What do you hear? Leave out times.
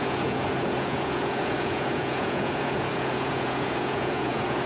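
Morbark HT1684 Predator tracked stump shredder and its feeding excavator running, a steady diesel drone with a thin high whine that wavers slowly in pitch.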